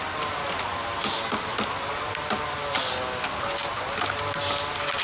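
Irregular sharp clicks and ticks, sparse at first and coming thicker in the second half, the loudest a little after four and a half seconds in.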